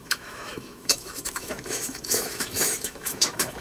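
A person chewing a mouthful of bacon fried rice: soft mouth sounds with several small clicks spread through.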